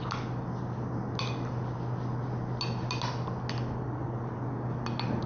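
A metal spoon stirring thick rojak sauce in a glass bowl, clinking lightly against the glass now and then: a few scattered short clicks.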